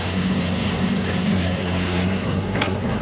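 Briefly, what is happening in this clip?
Hitachi 60 excavator's diesel engine running steadily under working load, with a high hiss coming and going as the boom and bucket move, and scattered clanks as the bucket digs and dumps wet drain mud.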